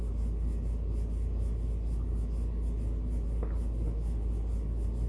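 Small paintbrush stroking paint onto a wooden birdhouse, short brushing strokes at roughly three a second, with a single light click about three and a half seconds in. A steady low rumble runs underneath.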